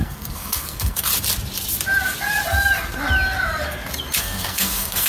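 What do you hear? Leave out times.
Sharp knife strikes cutting into a fleshy elephant foot yam stalk: a few single chops early on.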